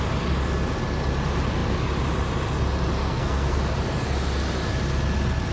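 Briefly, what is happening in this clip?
Helicopter cabin noise in flight: a loud, steady low drone from the rotor and engine, with a thin steady high whine over it.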